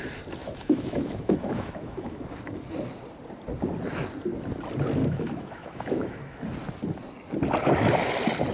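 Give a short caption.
Water splashing and lapping against the side of a small boat.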